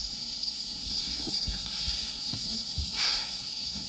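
Crickets chirping steadily in a high, evenly pulsing trill, with scattered soft knocks and a brief rustle about three seconds in as an ear of corn is picked up and handled.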